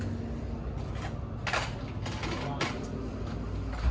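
Coins clinking on a shop counter as change is counted out, a few sharp chinks about halfway through and again near three seconds in.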